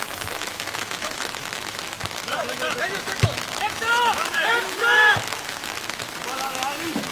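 Steady hiss of rain falling, with voices calling out across a football pitch between about two and a half and five and a half seconds in.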